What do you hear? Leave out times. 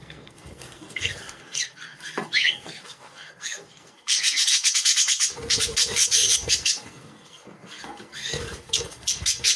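A small flock of budgerigars chirping and chattering.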